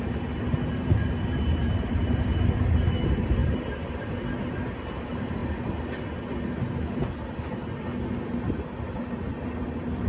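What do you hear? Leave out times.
Express train rolling along the rails, a steady rumble and hum with scattered wheel clicks.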